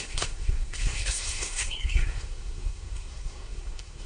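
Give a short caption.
Coconut leaflets drawn in quick strokes against the rim of a metal bowl, stripping the leaf blade off the midribs.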